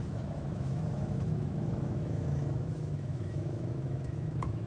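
A motor vehicle engine running steadily as a low drone. Near the end, two sharp knocks of a cleaver striking a wooden chopping block.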